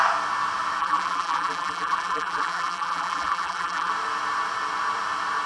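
Roco HO-scale model of an SBB Re 460 electric locomotive running slowly along the track, giving a steady whirring hiss. It is louder at the very start and settles within the first half-second.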